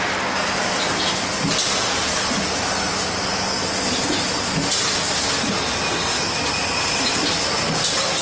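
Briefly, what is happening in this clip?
Vertical form-fill-seal packing machine running: steady, dense mechanical noise with scattered clicks.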